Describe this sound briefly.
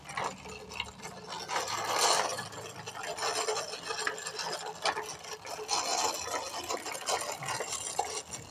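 Plastic toy dump truck being pulled across a rough concrete floor: its hard plastic wheels roll and scrape with a continuous gritty rasp and rattle that swells and fades in waves as it moves.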